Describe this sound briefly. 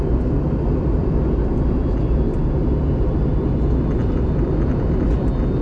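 Airliner cabin noise during the descent to land: a steady rumble of the engines and rushing air, heard from inside the passenger cabin, with a faint steady high whine.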